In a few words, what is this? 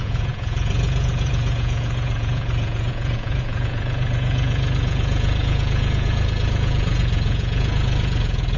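tractor engine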